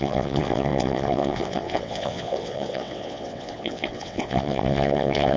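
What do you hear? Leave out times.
Scuba diver breathing underwater through a regulator.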